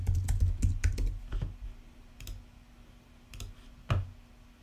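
Typing on a computer keyboard: a quick run of keystrokes in the first second and a half, then a few scattered keystrokes with a louder one about four seconds in.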